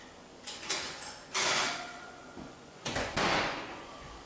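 Kitchen oven door being handled and shut: a few light knocks, then two loud bangs about two seconds apart, each with a short ringing tail.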